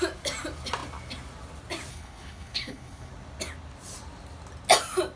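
A woman coughing in short bursts: a few right at the start and a cluster of three about four and a half seconds in, the first of them the loudest, over a steady low hum.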